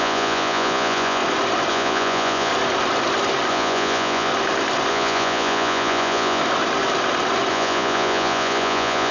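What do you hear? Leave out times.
Steady mechanical hum with several held tones over an even hiss, unchanging throughout. It is background noise on the soundtrack of silent footage, not sound from the filmed scene.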